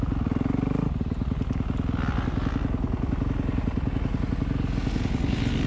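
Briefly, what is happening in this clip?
Motocross bike engine running close up at low speed.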